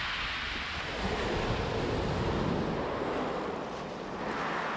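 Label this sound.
ocean waves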